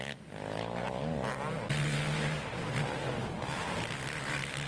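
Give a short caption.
Racing ATV engine revving up and easing off over and over, its pitch rising and falling.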